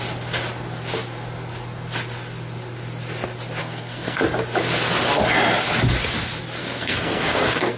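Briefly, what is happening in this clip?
Scattered clinks and knocks of a socket and hand tools against metal as a hand works down into a cramped engine bay to reach the spark plug.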